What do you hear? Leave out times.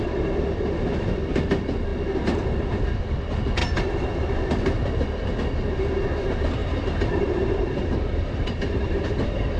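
Railroad track motorcar (speeder) running along the rails: a steady drone of engine and wheels.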